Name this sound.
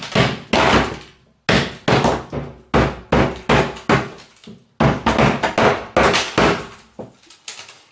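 plaster wall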